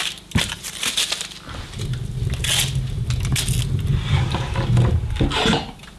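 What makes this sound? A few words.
aluminum foil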